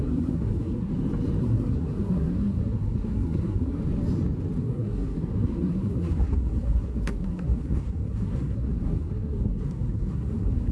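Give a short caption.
Cabin noise of an Airbus A320-214 landing and rolling out on the runway with ground spoilers deployed.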